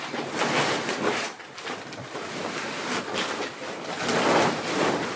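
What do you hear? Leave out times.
Rustling and crinkling of a large woven plastic bulk bag being dragged and opened by hand, in irregular scratchy swells.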